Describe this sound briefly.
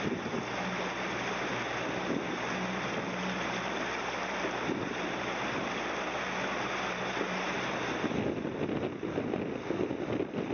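Wind buffeting the microphone over the rush and splash of water past a moving boat in a fresh breeze, steady throughout.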